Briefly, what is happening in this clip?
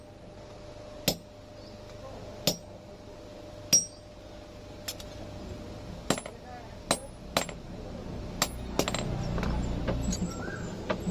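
Blacksmith's hand hammer striking red-hot iron held in tongs on a steel anvil, sharp ringing blows.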